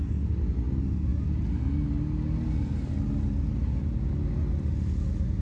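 Side-by-side UTV engine running at low revs while rock crawling, its pitch rising and falling slightly with the throttle.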